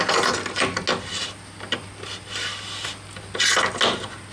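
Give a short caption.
Irregular clatter of knocks and scrapes from hard objects being handled or worked, in bursts with quieter gaps between.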